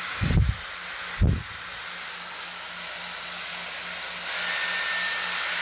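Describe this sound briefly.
Dyson Airwrap multi-styler running, a steady rush of air from its fan.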